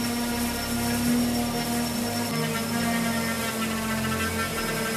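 Handheld electric detail sander running steadily with a constant high whine as it is worked over wooden rocking chair parts, sanding off the old clear coat and stain.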